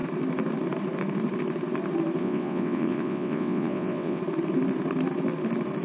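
Stand mixer motor running steadily, its flat beater creaming butter and sugar in a stainless steel bowl.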